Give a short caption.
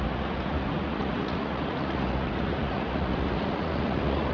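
Steady rushing outdoor background noise with no distinct events.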